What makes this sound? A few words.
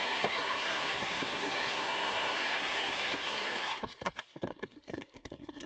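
heat gun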